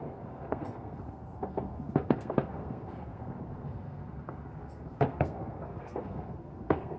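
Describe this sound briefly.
Distant aerial fireworks bursting.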